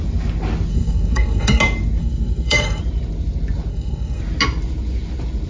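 A metal spoon clinking against a ceramic bowl while scooping consomé, a few sharp clinks with the loudest near the middle.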